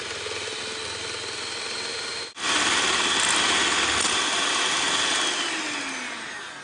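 Electric hand mixer with twin wire beaters running, beating batter in a glass bowl. The whine breaks off for a moment about two seconds in and comes back louder. Its pitch falls near the end.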